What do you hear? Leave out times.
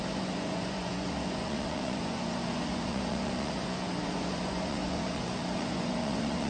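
Taipei Metro C321 train standing at the platform, its equipment humming steadily, with a few knocks and footsteps as passengers step off.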